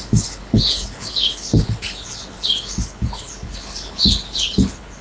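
Whiteboard marker writing on a whiteboard: a string of short, faint squeaks as the felt tip drags over the board, with light knocks of the marker against it.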